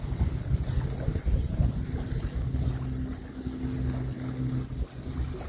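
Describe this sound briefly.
Wind rumbling and buffeting on a phone's microphone by an open river.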